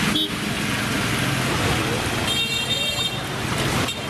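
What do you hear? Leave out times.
Motor traffic driving through floodwater on a city street: engines running over a steady wash of water noise.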